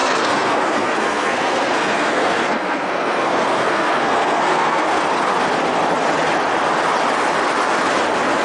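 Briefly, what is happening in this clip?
Steady rushing noise of street traffic with wind on the microphone, without a clear engine note.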